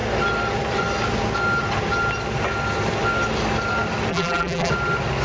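Backup alarm on heavy construction machinery beeping steadily, a little under two beeps a second, over the low rumble of the machinery's engines running.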